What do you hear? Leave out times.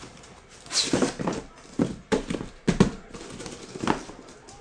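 A cardboard shipping case being opened and the shrink-wrapped card boxes inside handled: scattered rustling, scraping and knocks of cardboard and plastic wrap.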